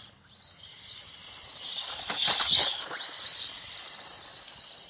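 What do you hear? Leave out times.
LaTrax SST radio-controlled short-course truck with a brushless motor driving over the dirt track.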